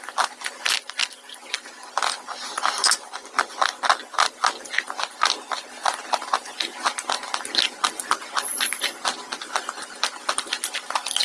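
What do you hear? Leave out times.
Dry baked clay pieces being bitten and chewed close to a lapel microphone, some eaten with wet clay paste: many sharp, irregular crunches with soft chewing between them.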